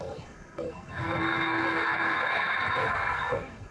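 A long audible breath drawn through the throat, ujjayi ('ocean') breathing, starting about a second in and lasting about two and a half seconds.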